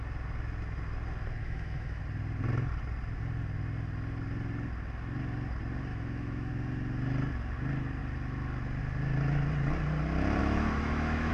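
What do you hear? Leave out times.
Yamaha Ténéré 700's parallel-twin engine running at low revs on a rough grass track, the throttle opened and closed, with a few knocks from the bumps.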